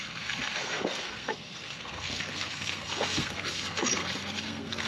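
A hooked small largemouth bass splashing at the water's surface beside the boat as it is reeled in, in a run of short irregular splashes. A low steady hum begins about two seconds in.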